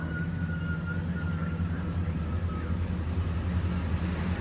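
GWR Class 387 electric multiple unit pulling out of the station: a steady low hum, with a faint high whine from its traction equipment in the first few seconds.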